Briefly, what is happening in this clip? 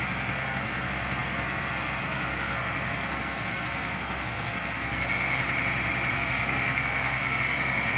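Diesel engine of a 1999 Sterling boom truck running steadily while its National crane boom is worked.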